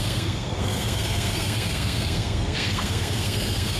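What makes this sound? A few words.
comb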